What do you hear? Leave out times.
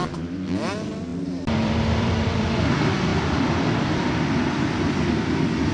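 Motocross dirt bike engines revving hard on a race track, their pitch rising and falling. A single bike revs early.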